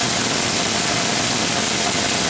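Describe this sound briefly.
Full-scale 3D-printed rotating detonation rocket engine combustor firing: a loud, steady rushing noise with a single steady tone running through it, unchanging throughout.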